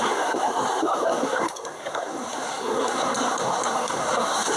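A single sharp crack about one and a half seconds in, the loudest sound here, over faint voices in the background.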